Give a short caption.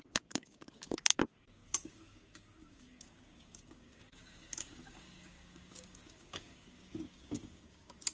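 Small metal clicks and rattles from a screwdriver turning the screws that hold the circuit board in the metal housing of a cable TV optical node, with the case being handled.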